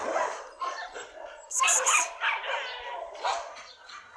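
Dog barking in short irregular bursts, the loudest cluster about two seconds in.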